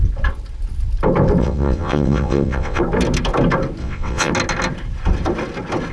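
Fishing reel cranked in with a run of ratcheting clicks, then knocks and rattles as a small trout is landed and handled in an aluminum boat, over a steady wind rumble on the microphone.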